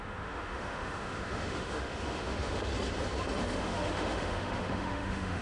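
Tosaden 600-series streetcar running past on street tracks, its rolling and rumbling growing louder as it nears, with a few faint clicks as it passes.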